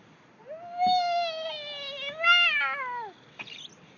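A toddler's long, high-pitched squeal lasting nearly three seconds, rising in, wavering louder near the end, then falling away. A short knock comes just before it.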